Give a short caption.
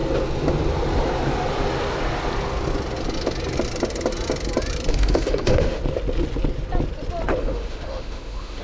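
A moving action camera's own rolling and handling noise.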